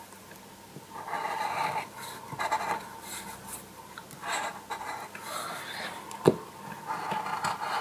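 Felt-tip highlighter pen drawing on paper: faint scratchy strokes, several short runs of about half a second to a second each. One sharp click about six and a half seconds in.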